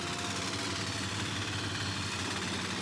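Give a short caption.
Engine-driven rice thresher running steadily with an even, low hum while it threshes harvested rice.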